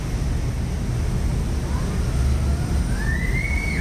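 Steady low rumble of a river tour boat under way on the Seine. In the second half a faint high-pitched call rises, holds and then falls away.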